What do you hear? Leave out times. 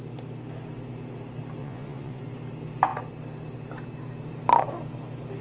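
Small paper cups being handled and set down on a table.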